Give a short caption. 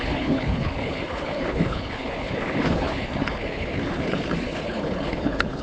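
Mountain bike with 26-inch plus tyres rolling over a dry dirt trail: a steady rush of tyre and wind noise on the microphone, with frequent small clicks and rattles from the bike jolting over bumps.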